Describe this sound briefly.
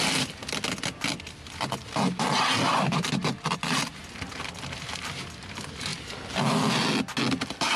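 Tape being pulled off its roll in several long, loud rips and wrapped around a flexible duct joint, with crinkling of the foil-jacketed flex duct between pulls.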